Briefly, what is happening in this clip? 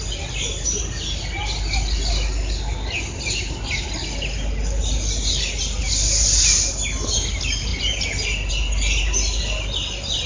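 Many small birds chirping and calling together in morning birdsong, short high twitters scattered all through, over a faint steady low background hum.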